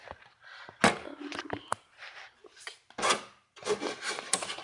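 Handling noise: irregular rubbing and scraping with a few sharp clicks, as the parts of a taken-apart TV are moved about.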